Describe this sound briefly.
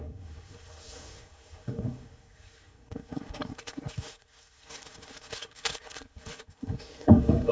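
Scattered knocks, bumps and rustling of things being handled and moved about.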